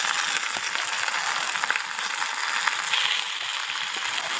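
Roast lamb and vegetables sizzling in a freshly uncovered cast-iron Dutch oven: a steady hiss with scattered small crackles.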